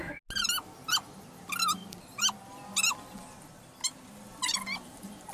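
Young cat mewing repeatedly from a rooftop: about ten short, high-pitched mews, each bending up and down in pitch.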